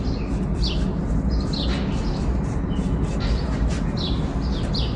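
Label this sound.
bird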